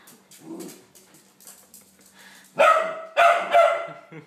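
A small dog barking in alarm at a flat dust mop being pushed past it, breaking into about four loud barks in quick succession about three seconds in.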